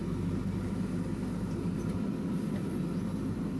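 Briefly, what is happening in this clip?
JCB 3DX backhoe loader's diesel engine running steadily while the backhoe arm moves.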